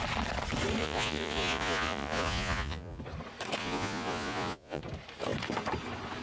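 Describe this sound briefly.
A car tyre rolling over and crushing objects on asphalt.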